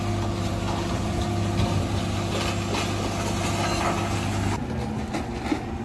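Dennis Elite 6 refuse truck's diesel engine running steadily to power the Terberg bin lifter as it tips a wheelie bin into the rear hopper, with knocks and rattles of recycling falling in. About four and a half seconds in, the engine settles to a different, lower steady note.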